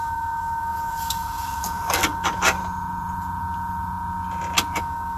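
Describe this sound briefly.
A steady, high whine of several tones coming from behind a pickup truck's dashboard air vent while the key is off. The owner blames the noise for draining the battery.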